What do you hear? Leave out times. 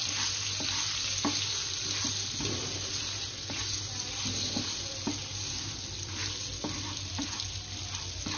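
Amla (Indian gooseberry) pieces and spices sizzling in hot mustard oil while being stirred with a wooden spatula, with scattered light knocks and scrapes of the spatula against the pan. The sizzle slowly gets quieter.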